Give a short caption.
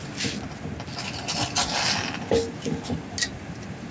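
Lug nuts being turned by hand onto a car wheel's studs: scattered light metallic clinks and clicks.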